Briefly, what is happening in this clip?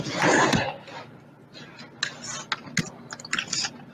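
Typing on a computer keyboard: irregular clicks of keys in short runs, with pauses between them.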